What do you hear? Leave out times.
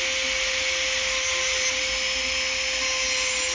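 Electric manicure drill (e-file) running at a steady, high whine, its metal bit grinding natural-composite gel from the underside of a nail's free edge to level it.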